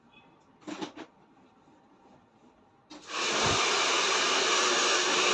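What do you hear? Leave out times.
Handheld hair dryer blowing steadily on high, a loud even rush of air, as it dries and straightens long hair over a brush.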